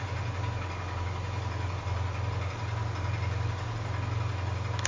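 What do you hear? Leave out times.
Cat purring, a steady low rumble.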